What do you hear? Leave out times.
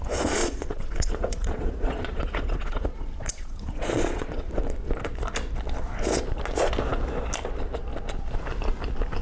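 Close-miked eating sounds: a person biting and chewing food, with short, irregular bites and chews following one another.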